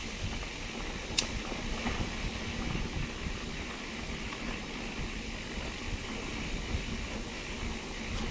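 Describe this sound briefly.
Wind buffeting the microphone of a handlebar- or helmet-mounted camera on a mountain bike riding a dirt singletrack, over a low rumble of knobby tyres on dirt and a few sharp clicks and rattles from the bike.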